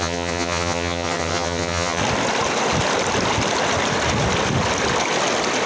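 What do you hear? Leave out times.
Shallow mountain stream rushing and splashing steadily over rocks and small rapids.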